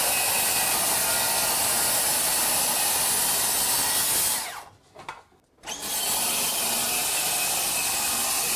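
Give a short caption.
Cordless circular saw ripping a long sheet of particle board along a guide rail.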